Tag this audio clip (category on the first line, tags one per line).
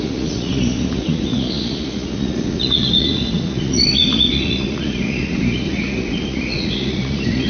Soundscapes > Nature
modified-soundscape
sound-installation
weather-data
raspberry-pi
phenological-recording
natural-soundscape
soundscape
nature
alice-holt-forest
artistic-intervention
Dendrophone
data-to-sound
field-recording